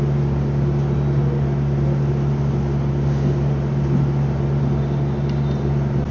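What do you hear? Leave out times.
Steady low hum with several held low tones and a low rumble underneath, unchanging throughout.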